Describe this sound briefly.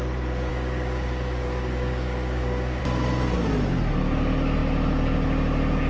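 John Deere 1025R compact tractor's three-cylinder diesel engine running steadily.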